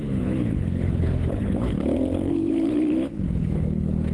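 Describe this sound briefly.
2011 Kawasaki KX250F's four-stroke single-cylinder engine, ridden hard on a dirt motocross track and heard from the rider's helmet. Its pitch rises and falls over and over as the throttle is opened and shut and the gears change.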